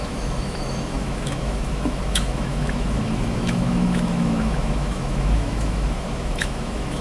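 Close-up chewing of tandoori chicken, with a few sharp clicks from the mouth as meat is pulled off the bone. A brief low hum comes about halfway through.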